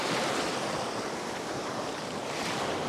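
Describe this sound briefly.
Small Baltic Sea waves breaking and washing up on a sandy shore.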